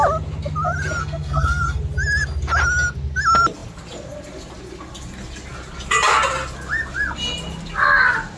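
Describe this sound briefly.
Dachshund puppies whimpering and squeaking.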